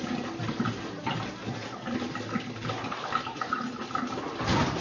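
Water running and splashing, with a louder rush about four and a half seconds in.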